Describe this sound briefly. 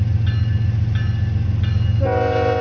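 Union Pacific diesel locomotives running under load as a stopped train gets moving again, with a steady low engine drone.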